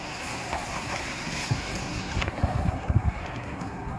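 Outdoor ambience with wind buffeting the microphone in irregular low rumbles, heaviest in the middle and later part, over a faint steady hum.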